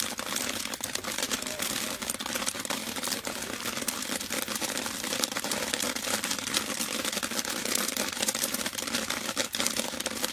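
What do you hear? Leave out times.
Kettle corn popping in a large cast-iron kettle: a dense, continuous crackle of kernels bursting while the corn is stirred with a wooden paddle.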